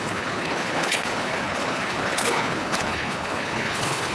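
Small wood fire crackling: a few sharp pops over a steady hiss.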